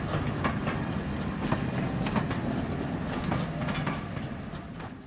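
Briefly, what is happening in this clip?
Passenger train passing close by: a steady rumble of the coaches with repeated clickety-clack of the wheels over rail joints.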